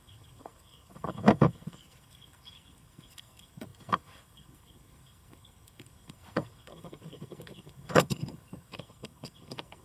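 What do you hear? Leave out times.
Metal hydraulic hose fittings and an adjustable wrench clinking and knocking on a ribbed truck tailgate liner, in irregular taps and clicks with a couple of busier clusters, as the hose adapters are unscrewed, taped and tightened back on.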